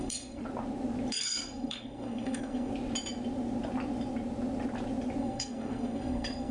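A person drinking a cold drink, with several short, sharp clinks of the cup, over a steady low hum.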